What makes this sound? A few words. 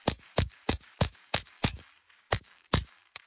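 rifle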